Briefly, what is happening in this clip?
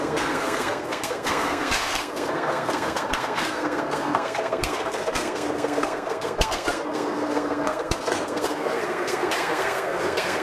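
Metal workshop clatter: thin metal sheets and discs clanking and knocking against metal, with machinery running.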